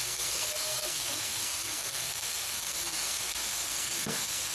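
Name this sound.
frying meat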